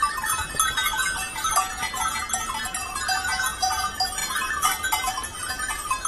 Flumet, France - Goats and bells
Powerful white noise of the Arrondine river, walking with the friendly goats and their bells.
8 June 2017